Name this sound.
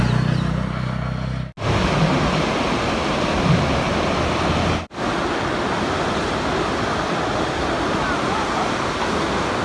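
bird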